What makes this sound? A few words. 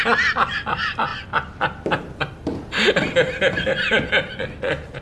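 laughter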